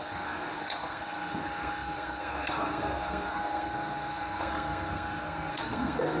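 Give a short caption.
Geeetech A20M 3D printer running with a steady fan hum and a few light clicks.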